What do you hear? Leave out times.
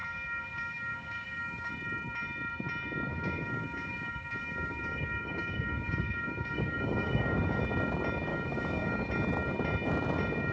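Railway level-crossing warning bells ringing steadily and continuously, a bright repeating metallic ring that carries on without a break. Underneath, a low rushing noise swells and fades several times.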